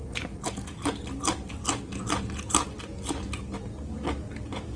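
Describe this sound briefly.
Close-miked chewing and wet lip-smacking of a person eating chicken curry and rice by hand, a steady run of small mouth clicks. A few louder noisy sounds stand out.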